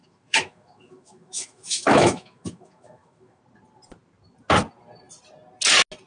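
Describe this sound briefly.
Tai chi fan being snapped open and shut several times.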